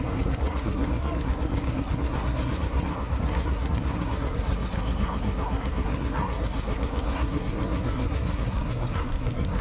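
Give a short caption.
Vladimirets T-25 tractor's two-cylinder air-cooled diesel engine running at a steady speed under way, a rapid, even train of firing pulses heard from the driver's seat right beside the exhaust stack.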